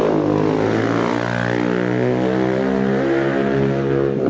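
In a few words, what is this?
motorcycle engine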